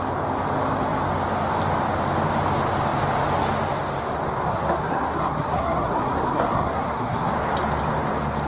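Steady fizzing and bubbling of liquid from an aluminium anodizing bath in sulphuric acid electrolyte under charger current, with a low hum underneath. It fades away near the end.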